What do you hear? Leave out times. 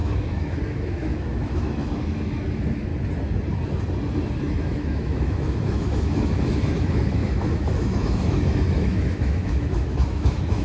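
Freight cars of a mixed train (covered hoppers, tank cars and boxcars) rolling steadily past, their steel wheels on the rails making a deep continuous rumble.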